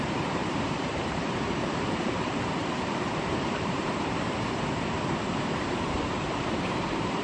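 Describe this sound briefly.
River water rushing steadily, an even unbroken noise.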